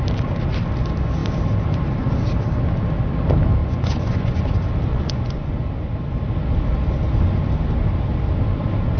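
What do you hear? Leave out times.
Steady low road and engine rumble inside the cabin of a full-size GM truck cruising at about 60 mph, its V8 turning about 1,600 rpm in V4 cylinder-deactivation mode, with a faint steady whine and a few light clicks.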